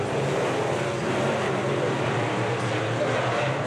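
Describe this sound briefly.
A field of USRA A-Modified dirt-track race cars racing around the oval, their V8 engines running loud and steady throughout.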